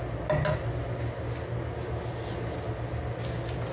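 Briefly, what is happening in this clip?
Wooden slotted spatula stirring squid in a nonstick frying pan.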